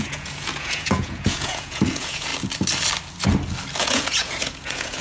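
Plastic cling film crinkling as it is stretched and pressed around the rim of a steel bowl, with a few sharp light knocks.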